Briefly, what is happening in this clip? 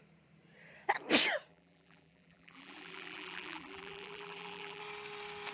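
Huina remote-control toy excavator's small electric gear motors whining in short stop-start bursts as the arm and bucket move.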